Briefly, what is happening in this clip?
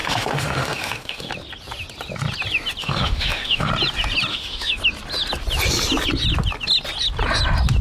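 A crowd of baby chicks peeping, many shrill chirps overlapping.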